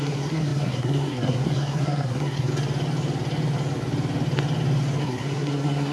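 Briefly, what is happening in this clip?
National F-EY149 140 cm industrial ceiling fan running: a steady low motor hum with the rush of the blades. It spins slowly, which the owner puts down to a weakened capacitor.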